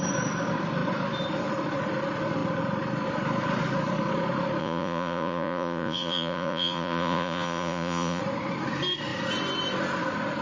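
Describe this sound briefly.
Busy street traffic: motor vehicle engines running steadily as vehicles and motorcycles pass, with a few short high tones.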